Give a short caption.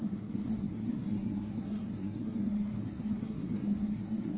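Jet airliner cabin noise while taxiing: a steady low hum and rumble from the engines and the moving aircraft.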